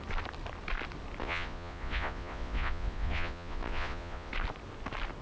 Drammen, Norway, a walk on a mountain
with unfiltered winds:)
13 August 2013